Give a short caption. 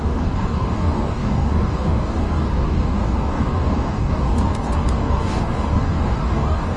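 Steady rumble and rush of air on the flight deck of an Airbus A340-600 during take-off.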